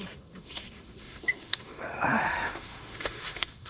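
Scattered clicks and knocks as a rusty trolley jack, stuck to a magnet-fishing magnet on a rope, is hauled up over a metal bridge railing onto a wooden deck. There is a short, rough, louder burst about two seconds in.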